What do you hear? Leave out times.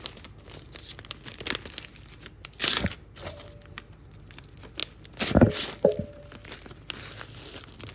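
Plastic mailer bag and cellophane wrappers being cut, torn open and handled: irregular crinkling and rustling, with several louder sharp rips and crackles scattered through.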